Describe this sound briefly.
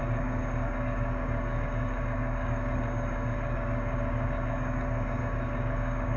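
Engine idling at a steady, unchanging pitch, heard from inside a machine's cab.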